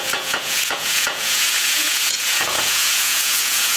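Cauliflower rice with shredded carrots and bell pepper sizzling in a frying pan with a steady hiss, as a wooden spatula stirs it and knocks sharply against the pan, five times in quick succession in the first second and a half and once more a little after two seconds.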